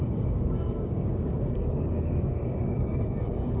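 Steady road and wind noise heard inside the cabin of an Opel Astra Sports Tourer cruising at motorway speed, a low even rumble of tyres and drivetrain.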